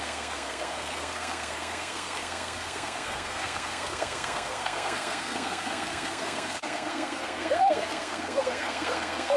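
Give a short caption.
Shallow rocky stream trickling and splashing steadily over stones.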